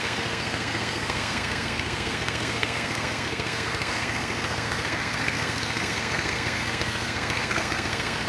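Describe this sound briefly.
An engine running steadily at one even speed, a constant drone that does not change.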